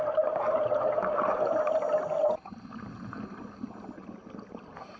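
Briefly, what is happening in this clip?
Underwater sound of scuba divers breathing through regulators, with gurgling bubbles.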